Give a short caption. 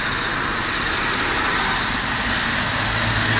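A motor vehicle engine running nearby.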